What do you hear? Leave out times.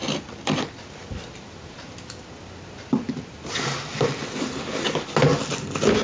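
Camcorder packaging being handled and opened.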